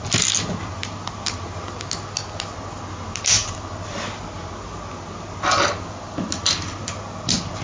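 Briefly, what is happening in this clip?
Plastic Lego bricks clicking and snapping together in the hands, with pieces picked up from and set on a wooden tabletop: scattered, irregular sharp clicks.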